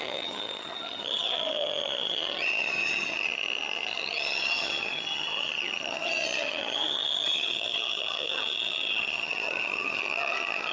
Taranto, Italy - Rally against industrial pollution
Public rally against the pollution created by the ILVA steelworks and ENI petrochemical plant and its link with the rising cases of cancer among the population. The two factories occupies an area that is approximately twice the one occupied by the nearby city of Taranto. This rally was one of the firsts after years of silent witnessing.
Recorded with Zoom H4N
Taranto TA, Italy, 27 April 2008